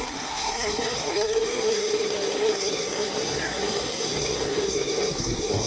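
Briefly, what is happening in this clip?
Align T-Rex 500 electric RC helicopter spooling up and lifting off.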